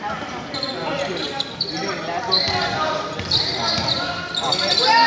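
A basketball bouncing on an indoor court amid indistinct shouts from players and spectators, echoing in a large hall.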